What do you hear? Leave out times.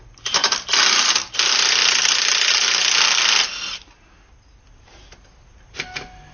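Milwaukee 3/8-inch cordless impact wrench hammering on a 13 mm bolt of a front engine bracket to break it loose.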